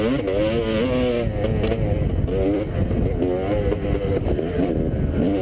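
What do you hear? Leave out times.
Dirt bike engine ridden hard around a motocross track. The revs rise and fall over and over as the throttle is opened and rolled off.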